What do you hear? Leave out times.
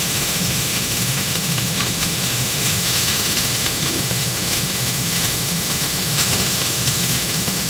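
Pork cartilage sizzling as it sears in a frying pan, with light clicks and knocks of chopsticks turning the pieces.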